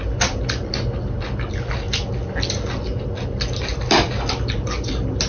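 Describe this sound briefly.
Eating utensils clicking and scraping against plates and bowls during a meal.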